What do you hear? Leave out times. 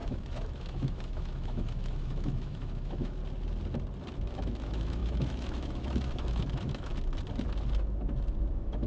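Car driving, heard from inside the cabin through a dash cam.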